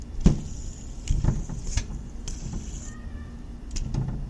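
A handful of light clicks and knocks from a plastic LED fidget spinner being handled, with a faint high hiss for the first few seconds.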